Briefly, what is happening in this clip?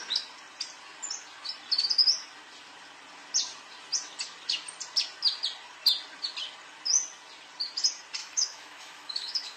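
A caged juvenile male sunbird (kolibri ninja) singing on and off in runs of rapid, thin, high chirps and twitters.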